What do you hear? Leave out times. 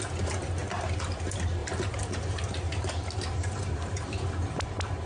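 Dogs eating soft food from plastic dishes: quick, irregular smacking and chewing as a black Labrador gobbles its food, with the plastic dish clacking on the wooden floor as it is nosed along.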